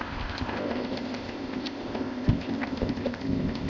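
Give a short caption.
Wind buffeting the microphone over the rolling and rattling of a mountain bike on a rough trail, with many small scattered clicks.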